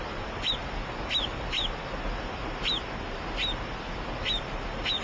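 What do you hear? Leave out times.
A young, partly feathered pet chick cheeping over and over.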